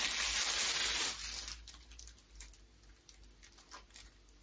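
Plastic packaging bag rustling and crinkling as a kitchen utensil is handled in it, for about a second and a half, then dying away.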